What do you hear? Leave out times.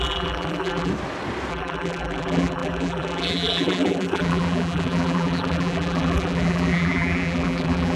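City street traffic: a steady rumble of passing cars and trucks.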